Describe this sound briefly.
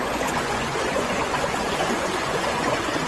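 Fast-flowing creek water rushing steadily over rocks.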